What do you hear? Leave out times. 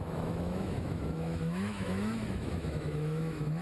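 Polaris RMK snowmobile's two-stroke engine revved up and down again and again while the sled ploughs through deep powder.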